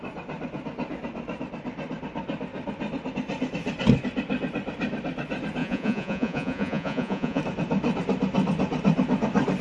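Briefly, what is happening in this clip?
FS 740.409, a 2-8-0 steam locomotive, running toward the listener and hauling a train of vintage carriages, growing steadily louder as it draws near and passes.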